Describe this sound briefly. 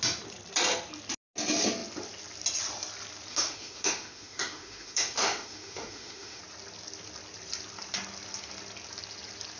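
Steel spoon scraping and clinking irregularly against a metal kadai while stirring a simmering curry, over a steady low hum.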